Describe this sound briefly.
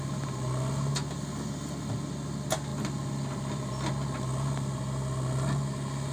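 JCB 3DX backhoe loader's diesel engine running steadily while the backhoe digs and swings a bucket of mud.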